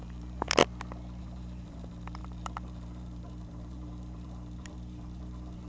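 A steady low electrical hum of several even tones, with one sharp click just under a second in and a few faint ticks after it.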